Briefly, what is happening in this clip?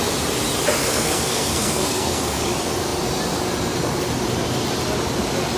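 Taiwan High Speed Rail 700T train pulling into the platform, its motor whine slowly falling in pitch as it slows, over a steady rushing hiss.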